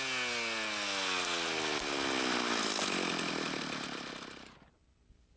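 Two-stroke brush saw engine winding down from cutting speed, its pitch falling steadily as the throttle is released. A rising rush of branches and a sharp crack about two seconds in come from the tree falling. The sound fades out near silence about five seconds in.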